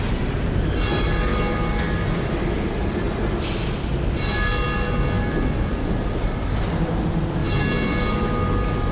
Iglesia Matriz, Montevideo, Uruguay - cinco campanadas
It´s almost five o´clock. Silence in the big hall. Small noises inside the cathedral and then peal of bells.
24 March